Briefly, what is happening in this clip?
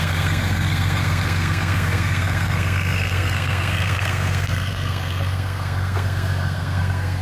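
Tractor engine running with a steady low drone as it drives a boom sprayer through the crop while spraying.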